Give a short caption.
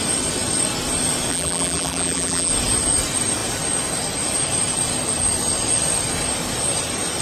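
Turbine engines of a parked helicopter running steadily: an even rushing noise with a constant high-pitched whine and a low steady hum underneath.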